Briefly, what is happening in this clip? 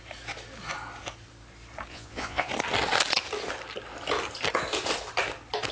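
Close-up mouth sounds of eating frozen basil-seed ice: crunching and chewing with short crackles.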